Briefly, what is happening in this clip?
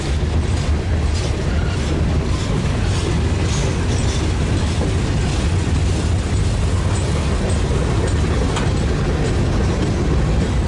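Freight train cars rolling past on the rails, a loud steady rumble of wheels on track that holds through the whole passage.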